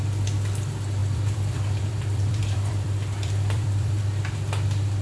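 Macaroni frying in a hot pan, sizzling with scattered small clicks as it is stirred and lifted with a utensil, over a steady low hum.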